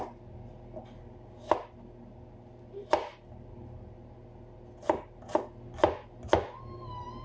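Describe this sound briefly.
Kitchen knife chopping on a cutting board.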